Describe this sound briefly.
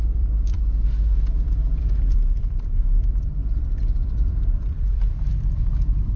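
Car cabin noise while driving slowly over a rough dirt road: a steady low rumble from the engine and tyres, with many small clicks and rattles throughout.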